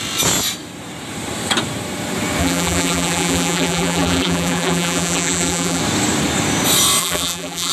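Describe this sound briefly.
Automatic wooden corner-brace (triangle block) cutting machine sawing through board stock.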